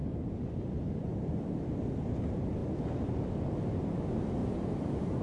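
Heavy ocean surf breaking and rolling onto a sand beach: a steady low rumble of waves.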